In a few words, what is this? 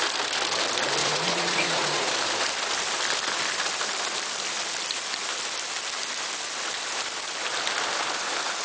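heavy rain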